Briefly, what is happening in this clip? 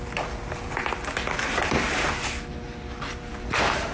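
Crinkling and rustling of a thin cover sheet being pulled off a freshly heat-pressed T-shirt.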